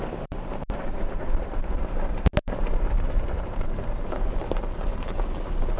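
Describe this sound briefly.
Safari vehicle engine running as it moves, under a heavy low rumble of wind buffeting the microphone.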